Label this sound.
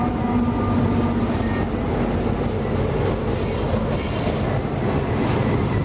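freight train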